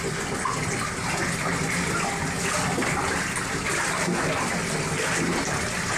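Bathwater splashing and sloshing as a chocolate Labrador standing in a bathtub is scrubbed by hand, with several short splashes over a steady wash of water noise.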